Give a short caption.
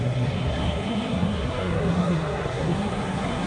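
Six-cylinder turbo drag truck engine running at idle.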